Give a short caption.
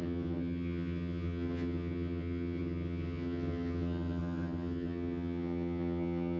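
Small motorcycle engine running steadily under way on a trail.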